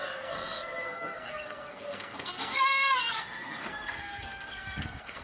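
Goats bleating: long, drawn-out bleats, with one loud bleat about three seconds in that rises and falls in pitch.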